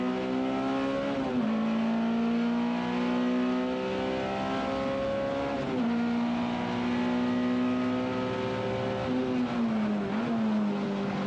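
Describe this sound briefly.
Honda S2000 race car's four-cylinder VTEC engine pulling hard on a track lap, heard from inside the cockpit: the engine note climbs and drops back at each gear change, several times over.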